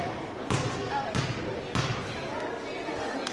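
Basketball bounced on a gym floor four times, about two-thirds of a second apart, as a player dribbles at the free-throw line before shooting. Crowd chatter runs underneath.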